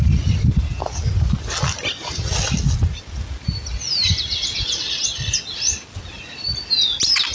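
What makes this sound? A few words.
bird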